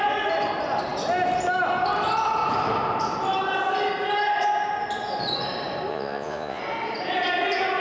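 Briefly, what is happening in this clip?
Basketball game sounds in a gym hall: a ball bouncing on the wooden floor, with players and spectators shouting and calling out.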